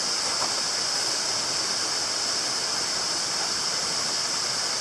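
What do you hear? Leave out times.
Steady high-pitched hiss of a night-time insect chorus.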